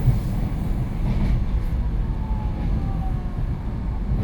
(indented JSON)
{
  "title": "Zhubei, Hsinchu - On the train",
  "date": "2013-02-08 18:46:00",
  "latitude": "24.85",
  "longitude": "121.01",
  "altitude": "26",
  "timezone": "Asia/Taipei"
}